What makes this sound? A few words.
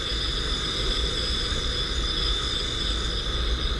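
zipline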